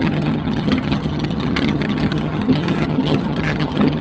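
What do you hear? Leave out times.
Wind buffeting the microphone on an open beach: a steady rushing noise with irregular small crackles.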